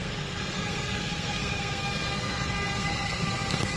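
DJI Mavic quadcopter's propellers humming steadily as it hovers and descends, with a couple of faint clicks near the end.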